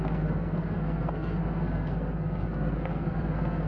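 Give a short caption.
Large generating machinery running in a machine hall: a steady, unchanging low hum and rumble, with faint scattered ticks over it.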